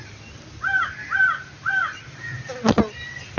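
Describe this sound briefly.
A bird calling several times in quick runs of three short arched notes.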